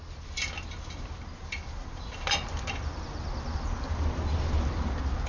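A few sharp metallic clinks and taps as a starling lands on and clings to a Brome Squirrel Buster bird feeder. The loudest comes about two and a half seconds in, and another comes right at the end.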